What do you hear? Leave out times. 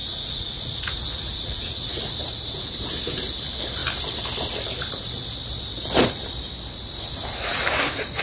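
Steady high-pitched shrilling of insects.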